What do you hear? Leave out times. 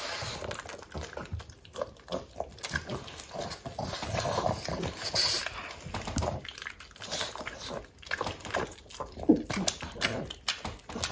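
Pugs licking and chewing a banana, with wet smacking and snuffling clicks throughout.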